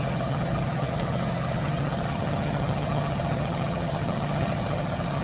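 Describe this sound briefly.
TYM T233 compact tractor's diesel engine idling steadily.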